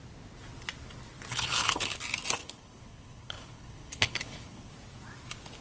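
Protective backing being peeled off double-sided foam tape: a rasping peel lasting about a second, with a few light clicks and taps of paper and card being handled.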